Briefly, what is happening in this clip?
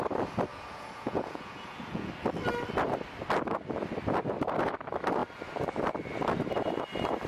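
Twin-turboprop ATR airliner on final approach, its engine and propeller noise heard through heavy, gusty wind buffeting on the microphone.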